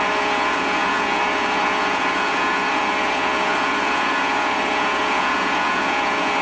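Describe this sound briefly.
Electric stand mixer running, its beater whisking eggs, sugar and condensed milk in a stainless steel bowl.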